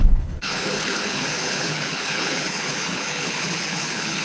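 Garden hose spray gun spraying water onto a car body: a steady hiss of spray that starts suddenly about half a second in, after a brief low rumble.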